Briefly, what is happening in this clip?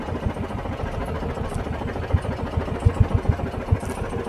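Motor of an outrigger fishing boat running steadily underway, with occasional sharp knocks.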